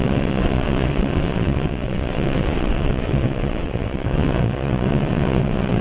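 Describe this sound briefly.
Wind buffeting the microphone over the steady drone of a Yamaha automatic scooter's engine running at road speed, its pitch drifting slowly up and down.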